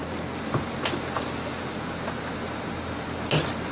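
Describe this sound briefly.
Scattered small clicks and knocks of a plastic CFL floodlight base and twin-tube PL lamp being handled on a wooden workbench.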